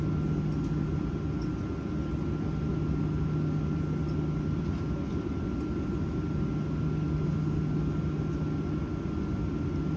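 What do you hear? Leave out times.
Steady cabin noise inside a Boeing 737-800 with its engines at idle before takeoff: a low rumble under a steady high-pitched whine, with a low hum that drops out briefly now and then.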